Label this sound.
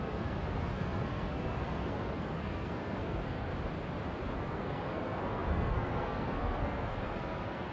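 ocean surf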